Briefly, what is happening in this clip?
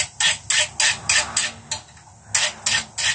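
Vegetable peeler scraping the skin off a lotus root.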